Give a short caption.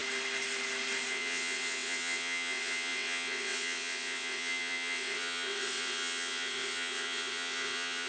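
Electric wood lathe running at steady speed with sandpaper held against the spinning wooden spindle: a steady motor hum under a sanding hiss.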